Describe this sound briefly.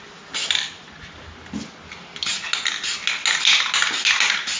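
Aerosol spray-paint can giving many short, quick bursts of black paint, dabbing spots onto a welding helmet.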